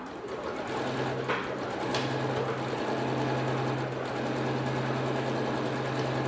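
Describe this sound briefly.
Electric domestic sewing machine stitching through a quilt's edge.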